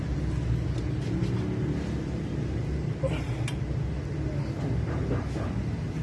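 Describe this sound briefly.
Steady low rumble of workshop background noise.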